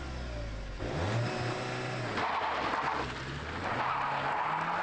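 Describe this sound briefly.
Škoda Octavia RS engine and exhaust revving and accelerating in short edited snippets, the pitch rising several times.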